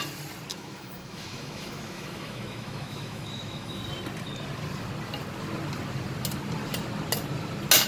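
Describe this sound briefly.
A golok slaughter machete's steel blade chopping down onto steel nails on a block, in a blade-strength test, with sharp metallic strikes and clinks.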